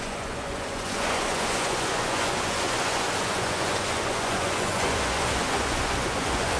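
Water rushing and churning along a moving riverboat's hull, a steady hiss of wake that gets louder about a second in.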